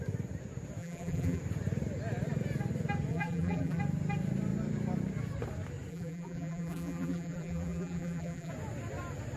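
A motor vehicle's engine running as it passes along the street, building from about half a second in, loudest around the middle, then easing off.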